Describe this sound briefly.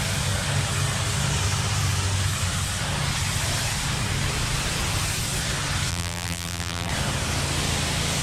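Pressure washer blasting a high-pressure water jet against a brick wall: a steady, loud spray hiss over the machine's low, even hum.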